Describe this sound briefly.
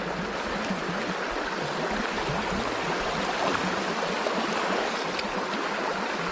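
Shallow river running over a stony riffle: a steady rush of water.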